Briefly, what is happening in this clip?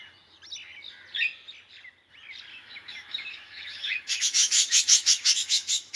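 Budgerigars chirping almost without a break.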